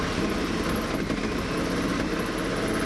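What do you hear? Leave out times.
Power drill boring a hole through the metal top of a fuse board for a cable gland.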